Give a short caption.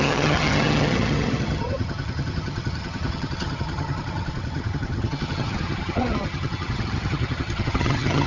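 Enduro motorcycle engine running under load on a gravel road, heard from the rider's own bike.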